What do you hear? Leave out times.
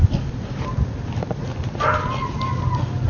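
A puppy chasing and tugging at a flirt pole lure, making dog sounds.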